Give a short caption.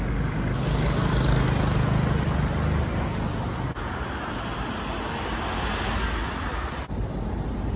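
City street traffic noise.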